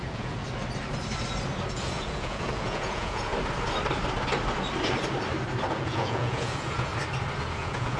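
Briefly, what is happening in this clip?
Diesel earthmoving machinery (a small crawler bulldozer and dump trucks) running steadily, with a deep engine rumble and repeated metallic clanking and rattling over it.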